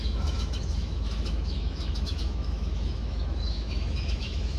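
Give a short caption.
Small birds chirping in the trees: many short, high chirps come thick and fast, over a steady low rumble.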